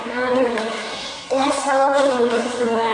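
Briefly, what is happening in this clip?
A young girl speaking into a handheld microphone in a high child's voice.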